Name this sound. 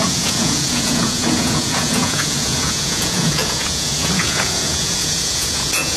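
hiss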